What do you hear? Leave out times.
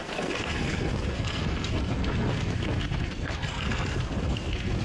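Wind rushing over the microphone of a camera on a mountain bike descending a dirt trail, with the tyres rolling over dirt and gravel and the bike rattling.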